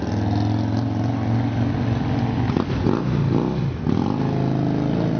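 Two big touring motorcycles riding past on a city street one after the other, their engines running steadily. The engine pitch shifts up and down about three to four seconds in.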